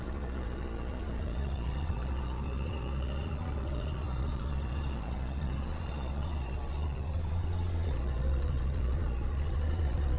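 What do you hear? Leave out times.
Massey Ferguson 3060 tractor's diesel engine running steadily under load, heard from inside the cab. The engine note rises slightly late on.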